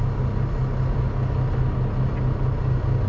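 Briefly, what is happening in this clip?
Diesel engine of a semi truck idling steadily, a continuous deep rumble with a faint steady whine above it.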